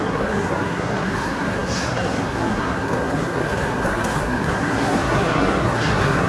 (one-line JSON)
{"title": "HBF Weimar, Deutschland - station hall ambience", "date": "2016-01-27 18:10:00", "description": "Weimat main station hall ambience\n(Sony PCM D50)", "latitude": "50.99", "longitude": "11.33", "altitude": "237", "timezone": "Europe/Berlin"}